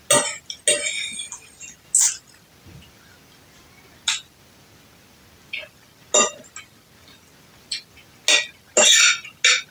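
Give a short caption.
Metal fork clinking and scraping against a ceramic plate in short, scattered taps.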